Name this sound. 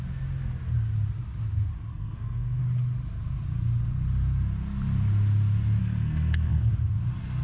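brake caliper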